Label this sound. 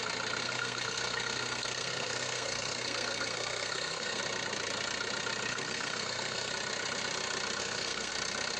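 tractor engine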